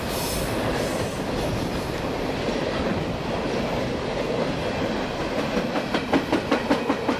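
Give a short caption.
Empty CSX coal hopper cars rolling past at close range: a loud, steady rumble and rattle of steel wheels on rail.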